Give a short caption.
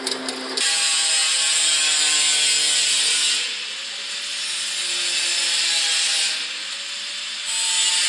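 Automatic chain link fence machine running.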